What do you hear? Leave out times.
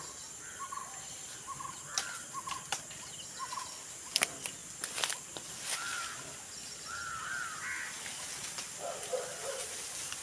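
Animal calls from the treetops.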